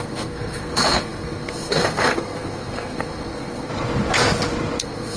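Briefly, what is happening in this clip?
Clicks and knocks from a UNI-T UT90A handheld multimeter's rotary range switch being turned and its buttons pressed, in a dozen or so separate short bursts.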